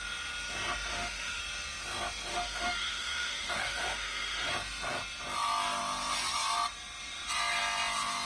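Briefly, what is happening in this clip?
Small abrasive disc on a motor-driven spindle grinding and sanding a wooden carving, a scratchy rubbing that keeps breaking off and starting again as the wood is pressed to it and pulled away.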